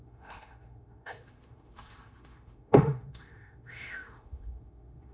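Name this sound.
drinking glass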